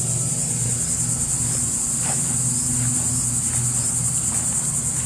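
Steady, high-pitched buzzing of insects in the summer heat, with a low steady hum beneath it.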